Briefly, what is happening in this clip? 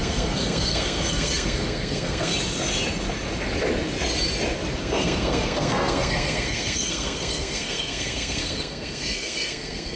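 Freight cars of a passing CN train rolling across a girder bridge: a steady heavy rumble of steel wheels on rail with some wheel squeal and clatter.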